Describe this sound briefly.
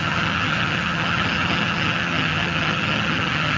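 Steady electrical mains hum with a hiss over it, unchanging throughout.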